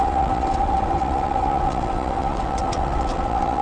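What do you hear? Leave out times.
An airliner's auxiliary power unit running, with air-conditioning air from the APU bleed flowing into the cockpit.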